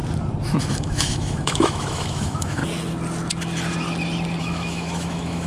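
Steady low motor hum. A sharp knock comes about two seconds in, and a brief click follows near the middle.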